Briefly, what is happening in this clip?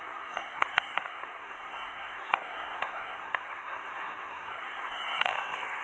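Battery-electric motor and propeller of a small foam-board RC plane whining high overhead.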